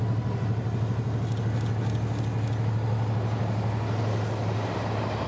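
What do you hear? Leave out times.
Irish Rail 071 Class diesel locomotive's EMD two-stroke V12 engine running under power as it hauls a train past.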